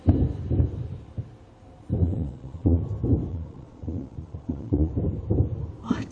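Deep, low rumbling that swells and fades in irregular surges about once a second, with no clear pitch, of the kind filmed and reported as strange booming sounds from the sky.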